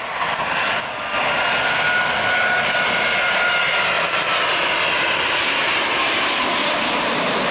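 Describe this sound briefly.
Airbus A380's four Rolls-Royce Trent 900 turbofans passing low overhead on final approach. The engine whine and rushing jet noise grow steadily louder, with the whine falling in pitch as the aircraft passes.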